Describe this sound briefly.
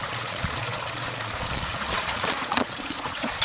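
Muddy water gushing out of a culvert cleared of a garbage clog and rushing down a ditch, a steady wash of water.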